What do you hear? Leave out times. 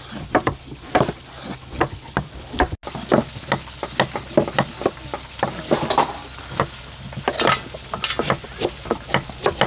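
Kitchen knife chopping tomatoes on a thick wooden chopping board.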